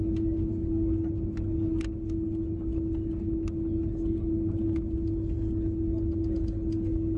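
Jet airliner taxiing, heard from inside the cabin: the engines' steady low rumble with a steady hum over it, and faint scattered ticks and rattles.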